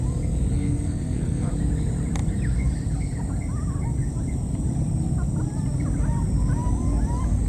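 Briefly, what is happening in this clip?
Many short, squeaky animal calls, scattered and irregular, over a steady high insect drone and a low outdoor rumble.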